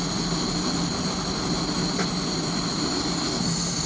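Small handheld butane torch burning with a steady hiss as its flame heats the bottom of an aluminium can.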